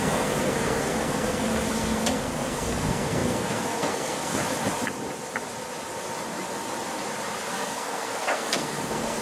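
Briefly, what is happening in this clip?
Steady mechanical hum and whine from a standing locomotive at a station platform, with a low rumble and a few faint clicks. Background voices are mixed in.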